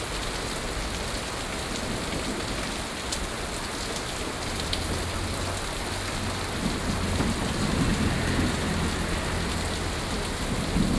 Ln., Sec., Xinyi Rd., Da’an Dist., Taipei City - Heavy rain
Heavy rain, Traffic Sound